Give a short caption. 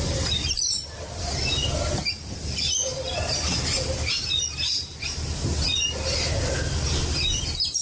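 Rainbow lorikeets and galahs calling in many short, high chirps and screeches, over a steady low rumble.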